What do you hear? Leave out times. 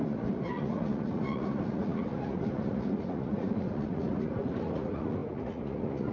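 Running sound inside a Tobu 20000 series electric train car with armature chopper control: a steady, loud rumble of wheels on rail with the beating of a wheel flat that comes and goes as the car's load shifts from side to side on a canted curve.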